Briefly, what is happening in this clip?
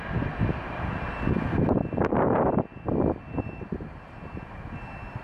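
Amtrak Keystone train, led by an ACS-64 electric locomotive, passing at speed.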